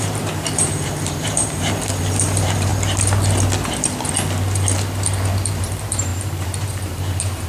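Saddled horse walking on arena dirt: soft, irregular hoofbeats with light clicks and jingles of tack, over a steady low hum.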